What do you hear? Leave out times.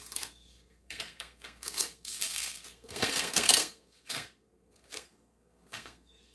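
Irregular clatter and rustle of small items being taken out of a cluttered kitchen drawer by hand.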